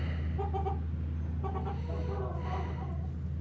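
Hens clucking in a few short runs of low, clipped notes.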